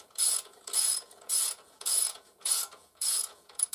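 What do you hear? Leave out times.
Hand socket ratchet clicking as a bolt is wound in at the horn mount.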